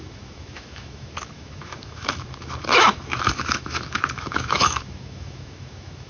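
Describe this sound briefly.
Small plastic and silicone containers handled and opened over trays of slime.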